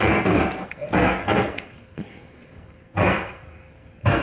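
Pokémon trading cards being handled and shuffled: a string of short, sharp slaps and flicks, several close together in the first second and a half, then two single ones further apart.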